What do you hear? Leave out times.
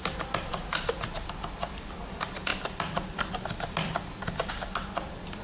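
Computer keyboard keys clicking in quick, irregular runs as numbers are typed into a spreadsheet, over a steady low hum.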